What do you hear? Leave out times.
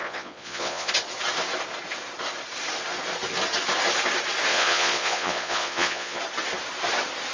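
Cardboard boxes being handled and shifted: scattered knocks and clicks.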